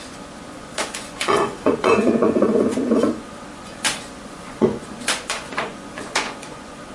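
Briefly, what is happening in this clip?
Metal band saw wheels handled and set down on a wooden workbench: scattered clanks and taps.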